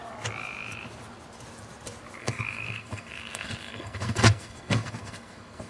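Hard plastic clicks and knocks as the PVC union on a submersible pond pump's plumbing is fitted and tightened by hand inside the skimmer; one knock about four and a half seconds in is louder than the rest. Short high chirps, rising slightly, sound a few times between the knocks.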